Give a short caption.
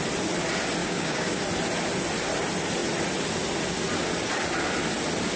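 Steady machinery noise of an automatic mooncake packing line running: conveyor belts and a horizontal pillow-type flow-wrapping machine, heard as an even, unbroken din.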